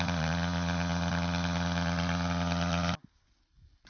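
MRF 140 pitbike engine running at high, steady revs. The pitch wavers briefly at the start, then holds flat until the sound cuts off abruptly about three seconds in.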